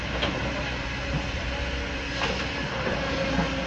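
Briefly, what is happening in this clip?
Heavy diesel construction machinery running steadily, with rocks knocking and clattering now and then.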